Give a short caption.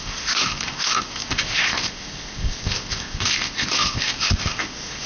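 Welsh springer spaniel puppy chewing and batting an empty cardboard toilet-roll tube across a stone terrazzo floor: irregular crackling, scraping and clicking, with a few soft thumps.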